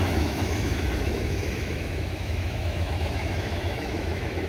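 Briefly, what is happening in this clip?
Union Pacific mixed freight train passing.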